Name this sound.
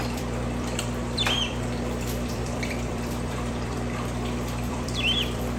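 budgerigar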